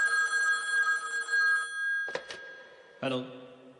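A telephone ringing: a steady ring of several high tones lasting about two seconds, then two sharp clicks as the call is picked up.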